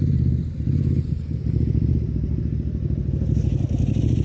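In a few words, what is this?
motorcycle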